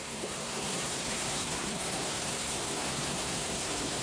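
A two-tiered forest waterfall about 15 metres high, falling water pouring steadily onto rocks and into its plunge pool. The rush grows a little louder about half a second in.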